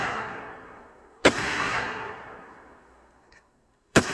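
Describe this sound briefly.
Sig PM400 AR-15 pistol fired semi-automatically.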